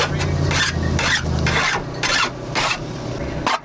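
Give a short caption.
Metal scraper rasping in repeated strokes over a van's sheet-metal roof along the cut edge of a vent opening, clearing off dust and debris to prep the surface.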